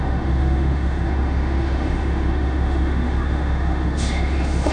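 Diesel railcar engine idling steadily with a low hum, heard from inside the passenger cabin while the train stands at a station. A short hiss comes in near the end.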